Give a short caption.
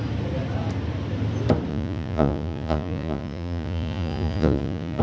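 Meat cleaver chopping raw chicken on a thick wooden chopping block.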